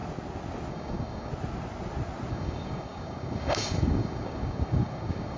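A golf iron striking the ball off the tee: one sharp, brief click a little past halfway.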